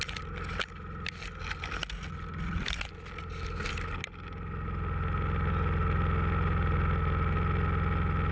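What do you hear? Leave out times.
Engine of a Honda off-road machine running.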